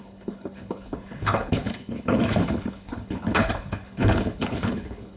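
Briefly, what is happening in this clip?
A dog licking dishes in a stainless-steel kitchen sink: irregular wet licking with plates and dishes clinking and knocking against each other and the sink.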